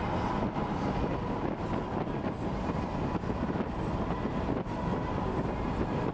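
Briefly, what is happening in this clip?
Steady road noise inside a car at highway speed: tyres rumbling on the pavement with the wind and engine, heaviest in the low range.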